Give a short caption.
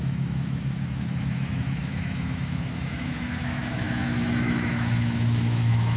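A motor engine running at some distance.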